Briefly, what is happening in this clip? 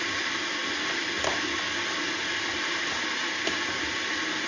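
A metal spoon scraping and stirring chopped cucumbers, tomatoes and dill dressed with sauce in a bowl, with scattered clinks and taps against the bowl and a glass jar.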